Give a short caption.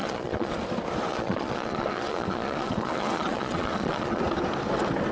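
Alpine slide sled running down the track: a continuous rumbling clatter from the sled on the rough track surface, dotted with irregular knocks.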